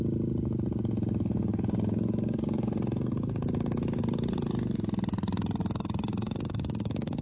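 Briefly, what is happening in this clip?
Royal Enfield Classic motorcycle's single-cylinder engine running under way, its pitch rising and falling as the bike pulls through soft sand.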